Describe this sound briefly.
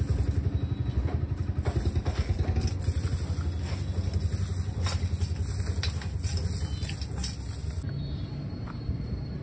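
A motor running with a low, fast, steady pulse. Over it in the first part come light scrapes and clatter, fitting a metal bowl and handfuls of ash being scattered over clay cups stacked in a kiln.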